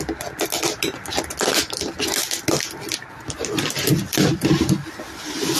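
A cardboard shipping box being handled and opened by hand: a run of irregular taps, clicks and scrapes of cardboard, with some rustling of packing paper.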